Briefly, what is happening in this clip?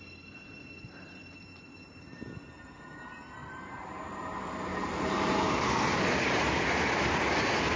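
Electric passenger trains running through a station: a low hum builds into a loud rush of wheels and air that cuts off suddenly.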